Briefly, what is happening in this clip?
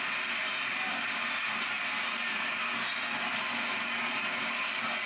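Loud, steady din of a packed basketball hall's crowd during live play.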